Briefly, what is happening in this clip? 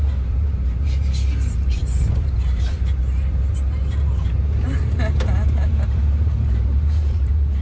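Loud, steady low rumble of a moving passenger van heard from inside the cabin: engine and road noise, with faint voices under it.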